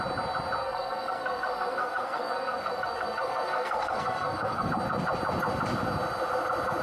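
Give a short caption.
Two coupled Class 143 Pacer diesel multiple units approaching on a curve: diesel engine drone and steady tones with a fast, even pulse, growing steadily louder.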